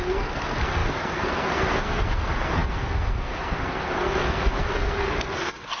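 A 350 W electric bike motor whining under throttle alone: a thin whine rises as it pulls away, then holds steady, under a loud steady rushing noise. Both cut off abruptly about six seconds in.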